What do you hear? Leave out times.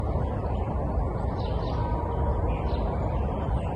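Wild birds calling outdoors.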